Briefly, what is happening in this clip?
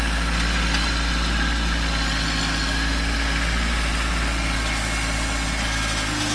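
Kubota tractor's diesel engine running steadily while pushing dirt, its note swelling and easing a little, with a few faint clanks.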